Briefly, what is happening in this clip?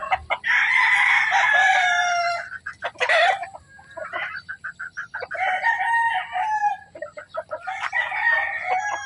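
Gamefowl roosters crowing one after another, about eight crows in all, with quick clucking between them. A few sharp knocks come in between the crows.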